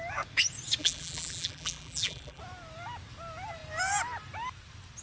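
Baby macaque squealing while pinned down by an adult: a run of short, wavering cries, bunched together about three to four seconds in, with a few sharp high-pitched shrieks near the start.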